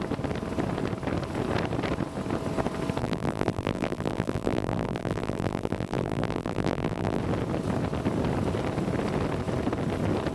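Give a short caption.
Motor of a small flat-bottomed aluminium boat running steadily under way, with wind on the microphone.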